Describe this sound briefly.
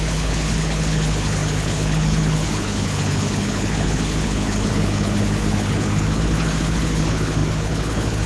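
1955 Ferguson TO35 tractor engine running steadily under load, driving a PTO snowblower that is throwing snow, with a steady rush of noise over the engine note.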